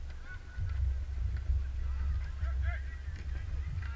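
Distant shouting from players and spectators: short calls that rise and fall in pitch, coming more often in the second half, over a low wind rumble on the microphone.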